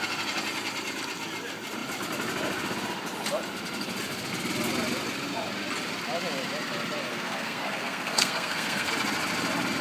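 A golf club striking the ball on a tee shot: one sharp crack about eight seconds in, with a fainter click about three seconds in, over a steady outdoor background.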